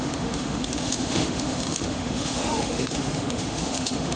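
Diesel engines of heavy earth-moving machines running steadily, with many scattered crackles and clicks over them.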